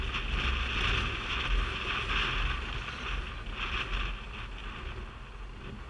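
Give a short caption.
Wind rushing over the microphone of a moving motorcycle, over the low rumble of the ride.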